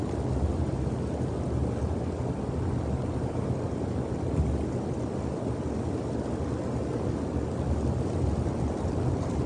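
Steady low rumble of outdoor background noise picked up by the nest camera's microphone, swelling slightly near the end.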